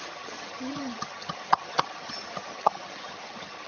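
Wood fire crackling, with a few sharp pops about one and a half and two and a half seconds in. A brief low call rises and falls about half a second in.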